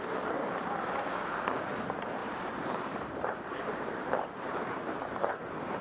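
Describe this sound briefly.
Hockey skate blades scraping and gliding on rink ice, with wind rushing over the microphone of the moving skater, and a few scattered sharp clicks.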